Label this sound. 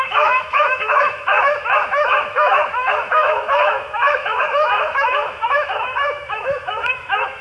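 beagle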